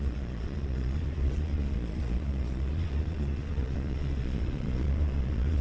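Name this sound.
freight train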